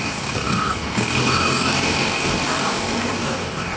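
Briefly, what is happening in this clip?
Backhoe loader's diesel engine running and revving as the machine drives and lifts a full front bucket of soil.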